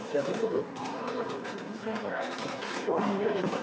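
Voices talking at lower level in the background, with a single sharp knock about three and a half seconds in.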